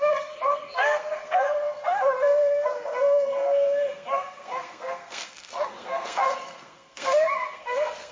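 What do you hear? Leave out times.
A pack of beagles baying as they run a rabbit's scent trail: a steady stream of rapid, overlapping hound barks and howls.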